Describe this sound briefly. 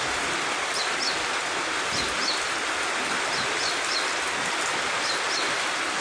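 Steady hiss of light drizzle falling.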